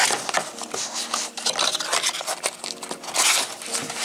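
A cardboard box being opened by hand: flaps and an inner box scraping and rustling as they are pulled and slid out of the sleeve, with small taps and clicks. The rustling is loudest at the start and again about three and a half seconds in.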